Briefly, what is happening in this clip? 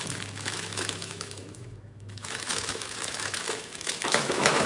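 Foil-lined plastic snack wrappers crinkling as a multipack of Munch chocolate wafer bars and its individually wrapped bars are handled.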